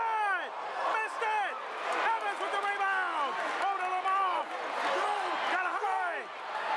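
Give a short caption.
Sneakers squeaking again and again on a hardwood basketball court, with the ball bouncing and crowd voices behind.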